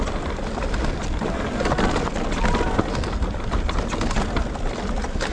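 Mountain bike riding down a rough forest trail, heard from a GoPro mounted on the bike or rider: wind buffeting the microphone over steady rumbling tyre noise, with the bike clattering and rattling on roots and rocks.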